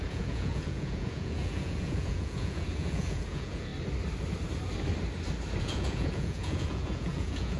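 New York City subway train running at speed on open track, heard from inside the car: a steady, loud rumble of wheels on the rails, with a few faint clicks in the later half.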